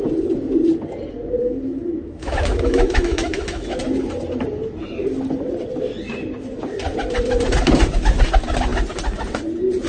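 Teddy pigeon cocks cooing over and over, their low calls repeating through the whole stretch. A low rumbling noise with scattered light clicks joins in about two and a half seconds in, and there is one sharper knock near the end.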